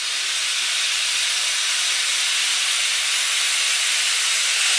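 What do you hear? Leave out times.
Steam locomotive blowing steam from its open cylinder drain cocks: a loud, continuous hiss.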